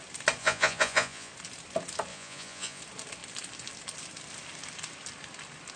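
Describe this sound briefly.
Egg frying with a steady sizzle in a non-stick frying pan.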